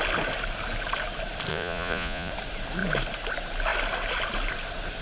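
A stream of running water, a steady rush with no break.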